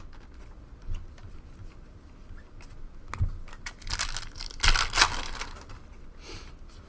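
Foil trading-card pack crinkling as it is torn open, then the cards being handled and slid through the hands, with a second burst of crinkling about four and a half seconds in and quieter handling between.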